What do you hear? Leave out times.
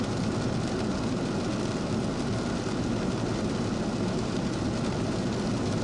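Steady drone of a Cessna P210 Silver Eagle's turboprop engine and propeller, mixed with airflow noise, heard from inside the cockpit in flight.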